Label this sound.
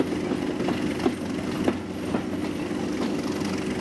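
diesel locomotive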